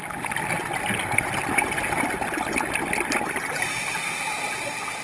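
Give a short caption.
A scuba diver breathing through a regulator underwater.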